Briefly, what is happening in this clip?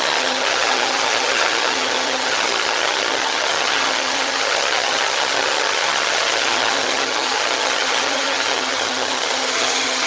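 Economy hot rod pulling tractor's engine running hard at high revs while hauling the weight sled.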